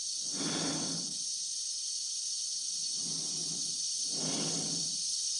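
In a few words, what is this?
breathing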